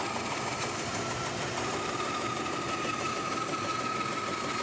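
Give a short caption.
Bandsaw with a 3/4-inch carbide-tipped Resaw King blade resawing a board, the dust collector running with it.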